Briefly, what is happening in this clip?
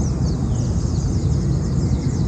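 Dawn ambience: insects chirring steadily over a low, even background rumble.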